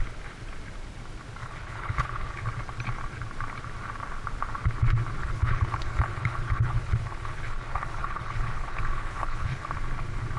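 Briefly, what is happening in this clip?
Knobby mountain-bike tyres rolling over gravel, with a steady rushing noise and irregular low thumps and knocks as the bike jolts over bumps.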